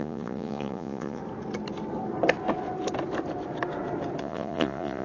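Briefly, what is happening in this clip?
Light plastic clicks and knocks as a fuel can's flexible spout is handled beside a chainsaw.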